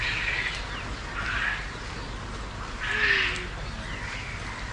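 Farm poultry calling: three harsh, noisy squawks about a second and a half apart, the loudest about three seconds in.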